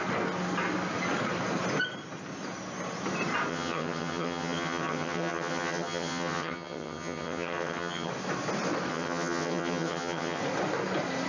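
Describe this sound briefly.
Diesel engine of a CAT 330F hydraulic excavator running under load while its concrete pulverizer jaws crush concrete foundation slabs, with steady crunching and rattling of breaking concrete and rubble.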